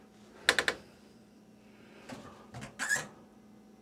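A short rattle about two-thirds of a second in, then a few faint knocks and a brief squeak near three seconds in, from hands working on a kitchen sink's disconnected under-cabinet plumbing.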